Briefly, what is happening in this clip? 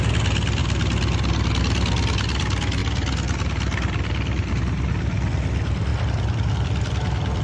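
North American T-28 Trojans' radial engines running at low power as the aircraft taxi past, a loud, steady, deep engine drone.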